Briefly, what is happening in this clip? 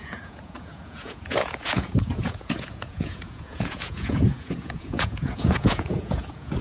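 Rustling, rubbing and clicking of a handheld phone camera being carried and moved about.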